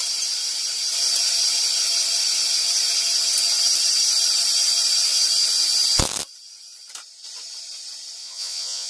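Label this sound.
bandsaw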